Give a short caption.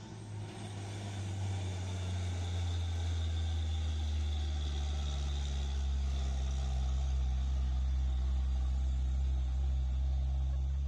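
Tanker truck's diesel engine pulling hard up a steep climb.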